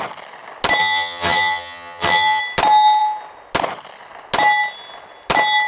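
Diamondback AM2 9mm pistol fired eight times in steady slow fire, about one shot every three-quarters of a second. Most shots are followed by the ringing of a hit steel plate target.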